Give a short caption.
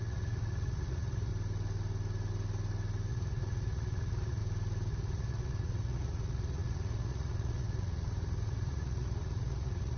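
Cold carbureted ATV engine running steadily at a held, slightly raised RPM while it warms up.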